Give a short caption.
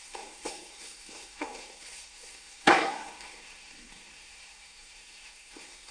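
Wooden spatula scraping and tapping a non-stick frying pan, stirring ground coconut paste and curry leaves as they dry-roast, with a faint sizzle underneath.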